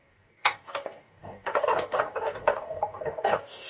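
A single click about half a second in, then a quick run of light clicks and clatter lasting about two seconds, from card pieces and a paper cutter being handled on a wooden desk.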